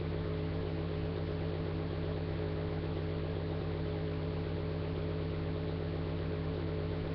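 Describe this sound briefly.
A steady low buzzing hum that holds the same pitch and level throughout, with no clear sound of the hair being handled.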